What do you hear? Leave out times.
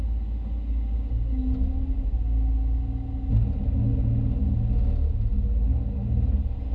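Hyundai Robex 220LC-9A excavator's diesel engine and hydraulics running in a steady low rumble, heard from inside the cab. The load on the engine rises and falls as the arm and bucket work to compact the trench.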